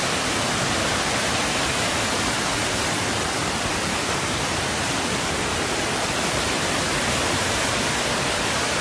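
Rushing floodwater churning past: a loud, even rush of noise that starts abruptly a moment in and holds steady.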